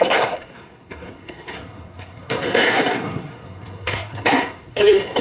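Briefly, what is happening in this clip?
Stainless steel pots, plates and tumblers clattering and clinking irregularly as they are washed by hand, some knocks ringing briefly.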